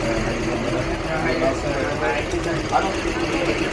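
Tajima multi-needle embroidery machine running with a steady hum as it stitches a design onto a cap, under faint background voices.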